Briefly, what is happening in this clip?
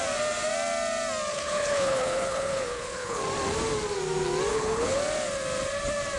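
The four Cobra 2204 2300 KV brushless motors and three-blade 5-inch props of a racing quadcopter, a buzzing whine that rises and falls in pitch with the throttle and dips sharply a few times when the throttle is chopped. It is heard close up from the onboard camera, with air rushing over it.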